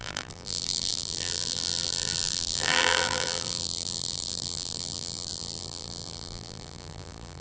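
Carbonation hissing out of a plastic Dr Pepper soda bottle as its screw cap is twisted loose: a few faint clicks from the cap, then a high hiss that starts about half a second in, swells around three seconds in and slowly dies away. The gas escapes as a hiss without a pop.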